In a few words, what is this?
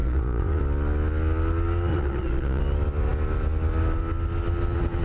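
motorcycle engine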